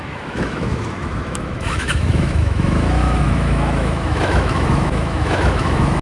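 Motorcycle being ridden on a road: engine running under loud wind noise on the microphone, growing louder about two seconds in.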